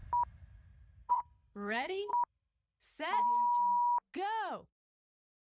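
Interval timer countdown beeps: three short beeps about a second apart, then one long beep of the same pitch marking the end of the exercise interval. Short voice-like sliding sounds come between the beeps.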